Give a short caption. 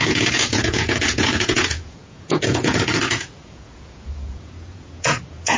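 Small magnetic balls clicking and snapping together in two quick rattling runs of clicks.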